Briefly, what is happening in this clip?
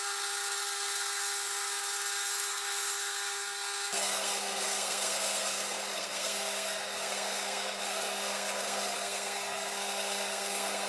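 Electric power tool motor running steadily in a woodshop, with a constant hum under a hissing, whirring noise.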